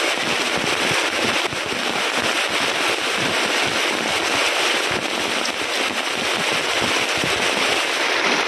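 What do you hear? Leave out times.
Heavy rain pouring steadily, a dense patter of countless drops striking leaves, a thatched roof and puddled ground, with water running off the roof edge.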